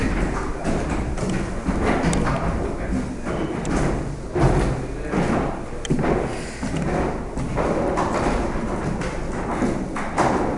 Guimaràes, castelo
steps inside the castle